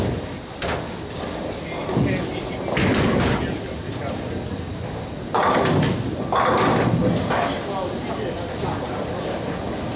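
Ten-pin bowling alley: a bowling ball rolling down the lane and pins crashing, over the continuous rumble of balls and pinsetters on neighbouring lanes. Loud bursts of clatter come about three seconds in and again around six to seven seconds in.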